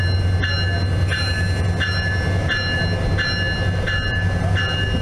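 Locomotive bell ringing steadily, about three strikes every two seconds, over a steady low hum of the idling locomotive.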